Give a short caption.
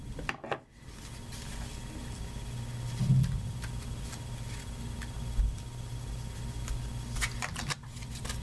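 Black duct tape being pulled off the roll and handled against cardboard.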